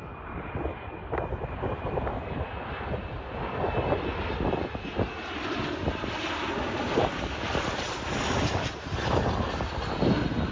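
Bombardier Challenger 300 business jet on landing approach, its twin turbofan engines running with a high whine over a low rumble, with wind gusting on the microphone.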